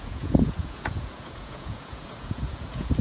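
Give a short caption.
Wind buffeting the microphone.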